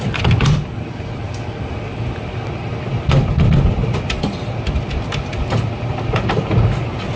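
Pet drying cabinet's fan blowing air in a steady low hum, with a few knocks about half a second in and a louder cluster of knocks around three and a half seconds in.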